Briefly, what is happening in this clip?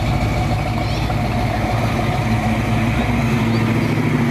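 Oldsmobile 442 muscle car's V8 running with a low, steady exhaust note as the car rolls slowly past at low speed.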